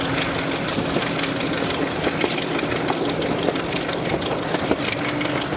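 Diesel locomotive engine running with a steady drone and a held tone, with scattered clicks and rattles over it.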